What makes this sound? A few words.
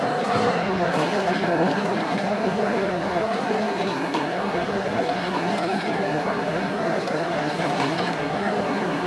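electric train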